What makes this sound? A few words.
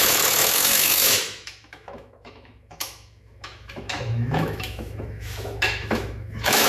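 power tool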